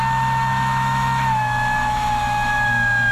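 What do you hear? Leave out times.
Model airplane motor and propeller running steadily at cruise power, heard from on board.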